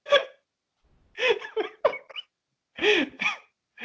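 A man laughing hard in a few short, breathless bursts with catches of breath between them.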